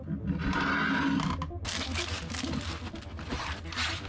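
A rough, roar-like rasp lasting about a second, then a crackling rustle of plastic film as a sheet of film-backed prepreg carbon fibre is unrolled and smoothed by hand.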